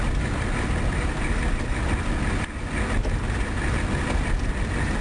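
Steady rumble of a moving car heard from inside the cabin: engine and tyre noise on the road.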